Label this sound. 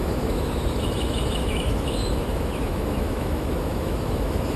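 bird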